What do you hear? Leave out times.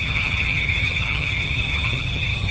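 A steady, high-pitched chorus of calling animals that runs on without a break. Occasional low thumps sound underneath it.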